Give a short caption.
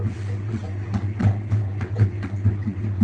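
Fingertips and palms pressing and patting pizza dough flat on a floured countertop.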